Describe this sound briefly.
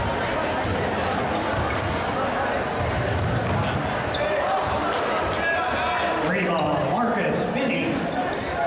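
A basketball being dribbled on a hardwood gym floor during a game, with spectators' voices and shouts filling the hall throughout.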